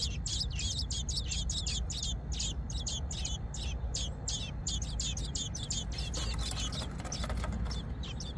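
American robin nestlings begging: a rapid run of thin, high cheeps, about five a second, that never lets up. About two-thirds of the way through there is a brief rustle.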